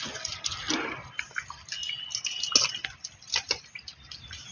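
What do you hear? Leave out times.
Water splashing and dripping in small, irregular drops and splashes.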